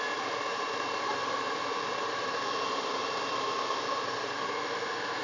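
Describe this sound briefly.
Handheld hair dryer running steadily as it blows through long hair: an even rush of air with a faint, constant motor whine.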